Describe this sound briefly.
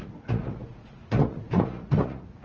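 A run of wooden knocks and thumps, about ten in all, as a painted wooden wall panel is pushed and knocked into a tight fit across a pickup's truck bed.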